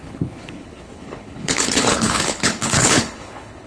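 Wall-to-wall carpet being pulled up at a corner, crackling and tearing free of the tack strip's pins in a burst of about a second and a half near the middle.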